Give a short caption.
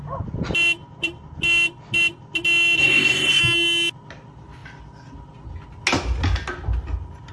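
Car horn honking: about six short toots.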